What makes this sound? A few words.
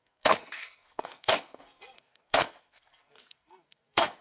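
pistol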